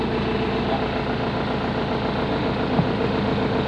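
Hitachi Zaxis 135 excavator's diesel engine idling steadily, with a single short knock about three seconds in.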